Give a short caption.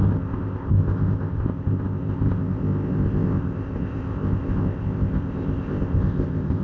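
Wind buffeting the microphone in uneven gusts, over the steady distant noise of a taxiing Boeing 737-500's CFM56 jet engines.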